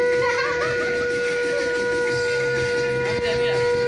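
Conch shell (shankha) blown in one long, steady, unbroken note, with people talking around it. In Bengali custom it is sounded as an auspicious welcome for the newlywed couple.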